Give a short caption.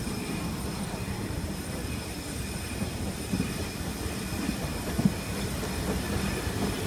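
Narrow-gauge railway carriages rolling slowly past, their wheels clicking over the rail joints.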